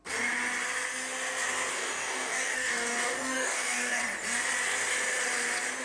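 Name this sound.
immersion blender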